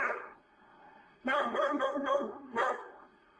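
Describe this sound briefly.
A dog barking.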